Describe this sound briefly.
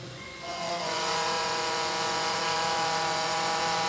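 Desktop CNC router's low-power spindle at 12,000 RPM driving a 1/8-inch single-flute end mill that slots through aluminium plate, a 0.5 mm step down per pass, making a steady, loud, high cutting whine over a hiss.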